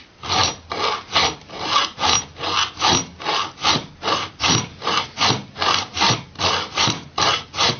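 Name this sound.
drill press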